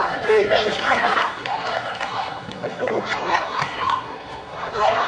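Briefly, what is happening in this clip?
Several voices talking and calling out over one another, as from coaches and spectators at the side of a football pitch, with no single clear word.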